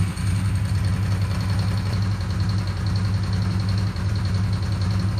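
Ducati 916's 90° V-twin engine catching just after the start and then idling steadily.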